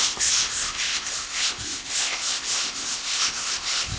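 A plastered wall being scraped down by hand in quick, even strokes, about three a second, to take off the old surface before repainting.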